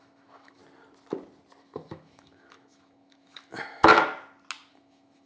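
Hands taking a DJI Pocket 3 camera out of its zippered hard carry case: a few soft knocks and taps, then a louder brief thump and scrape about three and a half seconds in, with a click just after.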